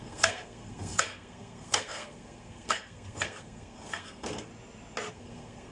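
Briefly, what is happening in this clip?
Kitchen knife chopping red onion on a cutting board.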